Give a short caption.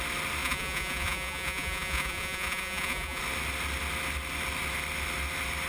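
Cosmos weight-shift microlight trike in level flight, its engine and pusher propeller running steadily at cruise power, with airflow rushing over the wing.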